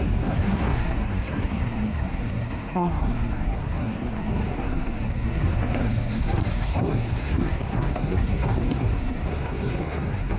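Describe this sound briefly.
Steady rumble and hum of a moving escalator, with faint voices in the background.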